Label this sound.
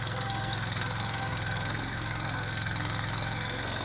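engine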